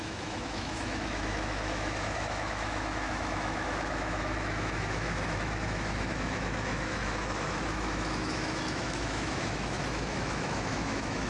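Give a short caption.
Steady motor-vehicle noise.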